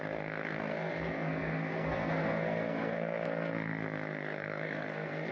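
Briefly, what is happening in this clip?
A vehicle engine runs as it circles the vertical wooden wall of a well-of-death arena, holding a steady pitch.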